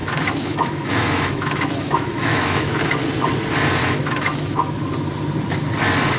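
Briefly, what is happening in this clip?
Quris bowl-fed automatic button-sewing machine stitching buttons onto a garment: rapid machine stitching with clicks, broken by a few brief lulls, over a steady hum.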